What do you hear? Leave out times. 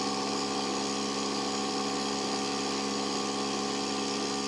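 A thermal barrier coating demonstrator test rig running: a steady machine hum of several held tones over a hiss, from its gas burners and cooling-air supply.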